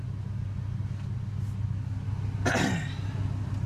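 A steady low drone inside the cab of a 2001 Ford F-150 whose 5.4-litre Triton V8 is idling. A person coughs once, about three-quarters of the way through.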